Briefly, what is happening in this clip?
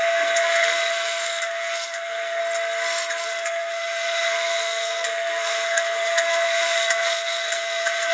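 Bandsaw running with a steady high whine while its blade cuts a tight curving path through a block of wood.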